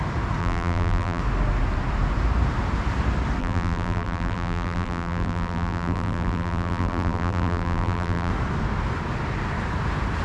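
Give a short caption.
Steady rush of sea waves breaking on a pebble beach, with a low rumble underneath.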